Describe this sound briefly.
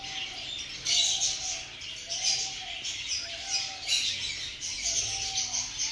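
A brood of young cockatiel chicks chirping and calling continuously in high, scratchy peeps, louder in spells.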